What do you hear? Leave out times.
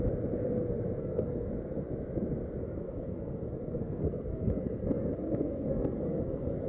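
Steady wind rumble buffeting the microphone of a small motorcycle on the move, mixed with the bike's engine and road noise.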